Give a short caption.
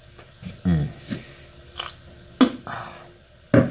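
Wet mouth sounds of a man chewing a wad of loose-leaf chewing tobacco.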